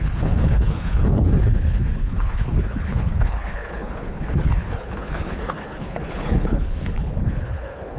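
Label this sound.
wind noise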